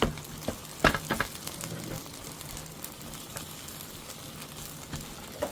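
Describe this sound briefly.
Green onions and chopped squid sizzling in oil in a frying pan for a scallion pancake (pajeon) while being stirred. A few sharp clacks stand out.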